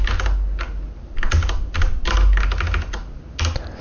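Typing on a computer keyboard: a run of irregular keystrokes.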